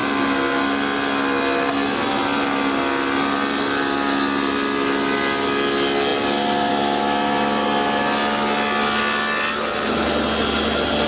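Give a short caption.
Spindle moulder running, its spinning cutter shaping a wooden workpiece: steady machine tones over the noise of wood being cut.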